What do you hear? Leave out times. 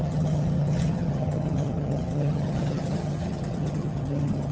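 Onboard running sound of an Isuzu Erga QPG-LV290N1 city bus under way, its diesel engine and drivetrain rumbling.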